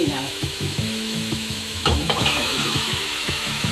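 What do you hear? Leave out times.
Food frying in hot oil in a pan, with a steady sizzle, while it is stirred, giving occasional sharp clicks and scrapes against the pan. A soft tune of held notes plays underneath.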